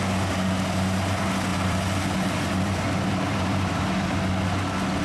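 Kubota rice combine harvester working through lodged rice: its engine holds a steady low drone under a dense rushing noise from the machine.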